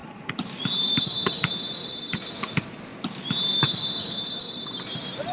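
Indoor volleyball rally: scattered sharp knocks of ball contacts and hand claps, over two long, high squealing tones of about two seconds each, the first starting about half a second in and the second about halfway through.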